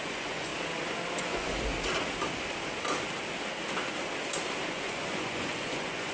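A few scattered metallic clicks and taps from a screwdriver and hands working on a steel computer case's drive bay, the sharpest about three seconds in, over a steady background hum.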